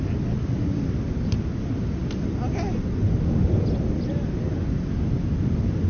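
Steady low rumble of beach wind and surf on the microphone, with faint distant voices and a few short, high, faint chirps or clicks.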